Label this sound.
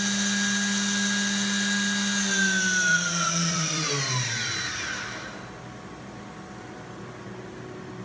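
CNC machining center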